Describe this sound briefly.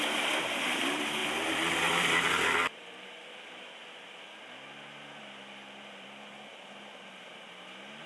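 Small moped engines revving up and down over and over, their pitch rising and falling as they labour through deep mud and water.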